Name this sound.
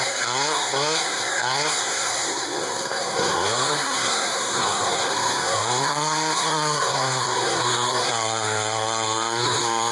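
chainsaw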